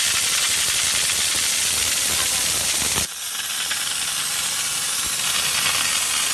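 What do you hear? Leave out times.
Trigger steam gun of a 12-bar LPG-fired steam car washer blasting a continuous jet of steam, a loud steady hiss, while the steam is turned from its wettest to its driest setting.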